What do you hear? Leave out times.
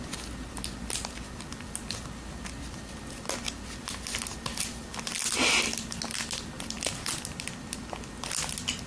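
The plastic wrapper of a Nestlé Munch chocolate wafer bar crinkles and tears as it is picked at and ripped open, in short irregular crackles.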